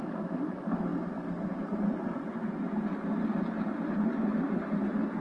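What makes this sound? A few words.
motorboat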